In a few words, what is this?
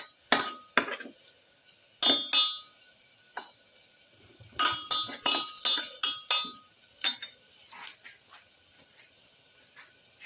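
spatula and pan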